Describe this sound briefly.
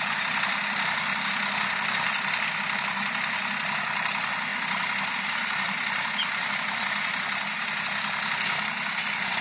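Tractor diesel engine running steadily while pulling a cultivator through a harvested paddy field, growing louder as it comes closer.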